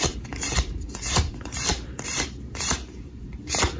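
Pokémon trading cards being flicked one at a time from the front of a hand-held stack to the back, each card giving a short paper snap, about twice a second.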